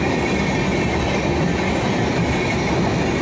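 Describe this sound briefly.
Passenger train hauled by an electric locomotive passing at speed: a loud, steady rush of steel wheels on rails with clatter over the rail joints.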